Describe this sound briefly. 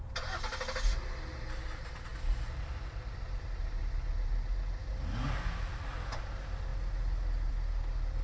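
A car engine running.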